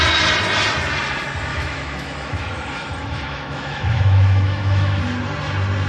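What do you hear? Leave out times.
Twin JetCat turbine engines of a 1/6-scale radio-controlled MiG-29 jet making high-speed passes.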